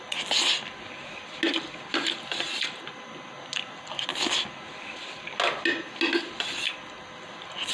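A person eating instant noodles from a metal pot: short slurps and chewing, with several sharp clicks of the utensil against the pot, a cluster of them about five and a half seconds in.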